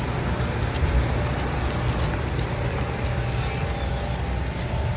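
Steady low rumble of kick-scooter wheels rolling over an asphalt path.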